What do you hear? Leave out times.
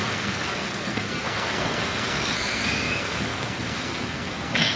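Steady wash of small waves breaking over a rocky shore, heard as an even hiss.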